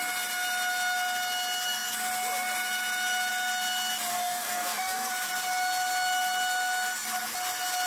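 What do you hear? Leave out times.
CNC router spindle running with its bit cutting into hardwood, a steady high-pitched whine over the hiss of the cut.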